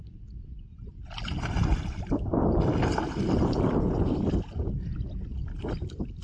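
A rohu, shot with a fishing slingshot and held on its line, thrashing and splashing at the water's surface, loudest from about a second and a half to nearly four and a half seconds in.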